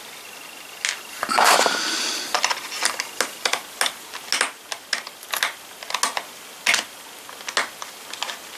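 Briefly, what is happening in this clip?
Plastic housing halves of a cordless mini chainsaw being fitted together and screwed shut with a small screwdriver: irregular light clicks and taps of plastic and metal.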